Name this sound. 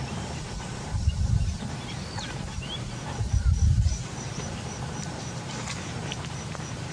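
outdoor ambience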